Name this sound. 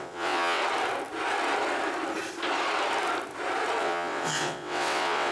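breathing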